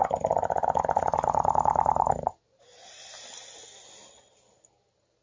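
English bulldog snoring in its sleep: a long, loud, fluttering snore that stops about two and a half seconds in, then a softer breath. The snore is typical of a flat-faced breed's narrow airway.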